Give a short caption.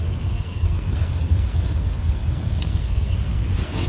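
Rural pond-side ambience.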